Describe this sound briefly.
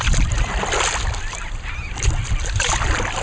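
Canoe paddling with wind buffeting the microphone, and paddle strokes dipping and splashing in the water.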